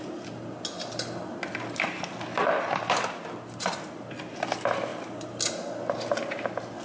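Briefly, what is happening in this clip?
Irregular light clicks and small clattering knocks of raw shell-on shrimp being handled and dropped into a perforated metal strainer basket over a plastic bowl.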